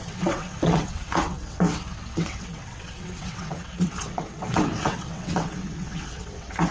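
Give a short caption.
Chicken pieces in thick masala being stirred in a nonstick frying pan: a soft sizzle under many irregular, sharp clicks and scrapes of a spatula against the pan as the added salt is mixed in.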